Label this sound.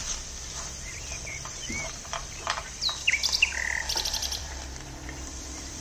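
bird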